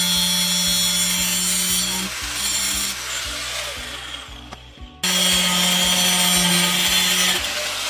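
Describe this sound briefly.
Angle grinder with a cut-off disc cutting through a stainless steel rod held in a vise, making a loud, harsh grinding with the motor's steady hum underneath. There are two cuts.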